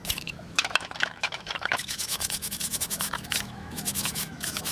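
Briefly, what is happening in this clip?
A plastic toothbrush scrubs algae off live spiny sea snail shells in a basin of water, in rapid, repeated scraping strokes.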